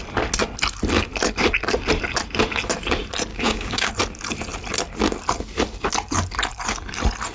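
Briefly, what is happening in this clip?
Close-miked eating of black-bean-sauce noodles (jjajangmyeon): wet chewing, lip smacks and clicks of the mouth.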